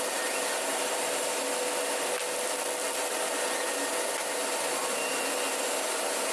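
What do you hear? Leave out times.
Steady machinery hum: a constant drone with a few steady tones over a broad hiss, like ventilation or running plant in the workshop, with a few faint clicks of metal parts being handled.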